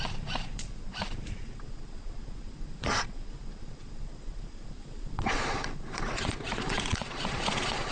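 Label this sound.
airsoft rifle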